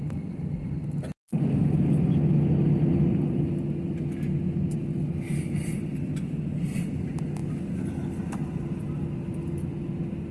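Airliner cabin noise while taxiing: a steady low rumble of the jet engines and airframe with a steady hum, swelling for a couple of seconds after a brief cut to silence about one and a half seconds in; a second short cut to silence comes near the end.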